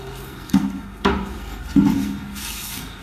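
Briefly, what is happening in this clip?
Three sharp wooden knocks, each with a short hollow ring, as an unfinished bağlama body is handled; the last is the loudest.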